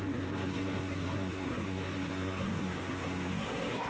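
A steady mechanical hum made of several held low tones, some of them pulsing slightly, over a faint hiss.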